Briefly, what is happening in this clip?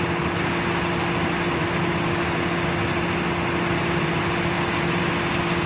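XCMG 25-ton truck crane's diesel engine running steadily with a constant hum while the crane works a lift.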